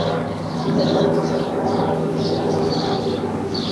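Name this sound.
bird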